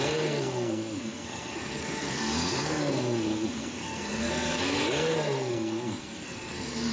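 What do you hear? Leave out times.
An upright vacuum cleaner running.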